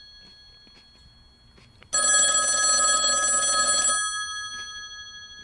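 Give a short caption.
Desk telephone ringing.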